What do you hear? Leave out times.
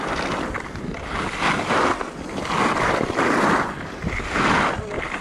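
Skis scraping and carving over the snow of a ski piste, with wind buffeting the microphone.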